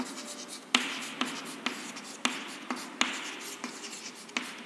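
Chalk writing on a blackboard: scratchy strokes broken by sharp taps as the chalk strikes the board, about two taps a second.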